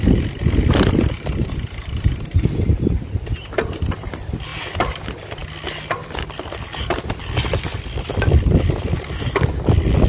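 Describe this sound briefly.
Bicycle being ridden on a paved path: irregular mechanical clicks and rattles from the bike over a steady low rumble.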